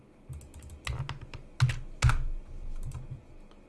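Computer keyboard keys and mouse clicks: a handful of separate taps, each with a dull knock, the loudest a little past halfway through.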